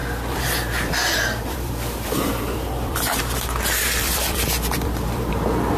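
Rustling of clothing and bumps from a handheld camera being jostled, with a dense run of clicks and scrapes about three to four and a half seconds in.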